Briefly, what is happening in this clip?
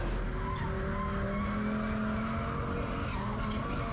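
Turbocharged Ford Focus race car's engine running hard under racing load, heard from inside the cabin, its pitch rising and falling as the driver works through the corners.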